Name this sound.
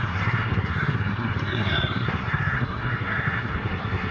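motorcycle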